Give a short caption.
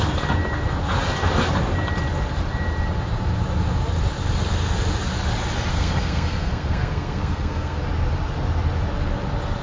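Diesel engine of a tracked hydraulic excavator working at a building demolition.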